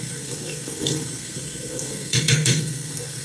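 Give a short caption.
Tap running steadily into a bathroom sink.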